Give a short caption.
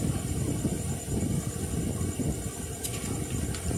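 Steady low rumble of air buffeting the microphone, with a few faint paper rustles and clicks as the pages of a booklet are handled.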